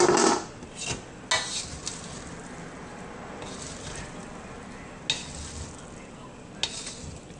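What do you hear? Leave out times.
Wooden spatula stirring and scraping fried rice around a metal wok, with irregular knocks and scrapes against the pan.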